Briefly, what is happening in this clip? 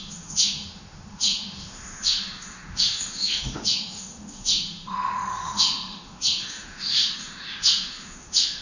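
Small birds chirping.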